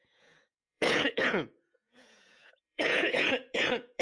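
A person coughing: two harsh coughs close together about a second in, a short breath, then another bout of coughing starting about three seconds in.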